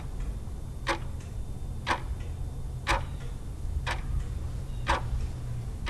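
Clock ticking once a second, each sharp tick followed by a fainter one, over a low steady rumble.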